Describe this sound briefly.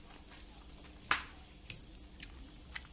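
A person eating close to the microphone: chewing.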